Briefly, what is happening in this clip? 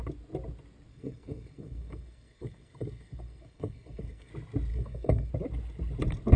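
Water knocking and slapping against a fishing kayak's hull, with small scattered knocks over a low rumble.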